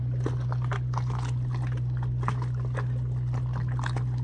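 Steady low hum of the moored fishing boat's running machinery, with short irregular ticks and splashes of water lapping against the hulls.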